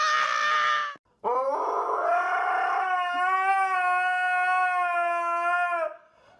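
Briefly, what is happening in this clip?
Husky howling in long drawn-out howls.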